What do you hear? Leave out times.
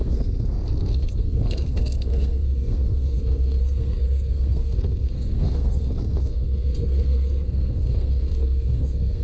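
Steady low rumble of wind buffeting the microphone on a moving bicycle, with tyre noise from rolling over a rough trail and scattered clicks and rattles from the bike.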